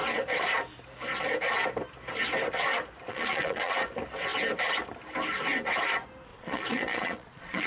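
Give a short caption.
Metal hand plane cutting along a wooden boat keel plank in quick repeated strokes, mostly in pairs, each stroke peeling off a shaving.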